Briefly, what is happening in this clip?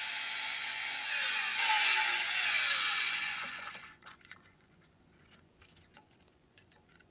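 Abrasive chop saw cutting steel angle brackets, throwing sparks.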